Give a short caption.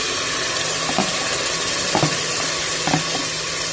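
Spiced oil frying in a pot with a quiet steady sizzle.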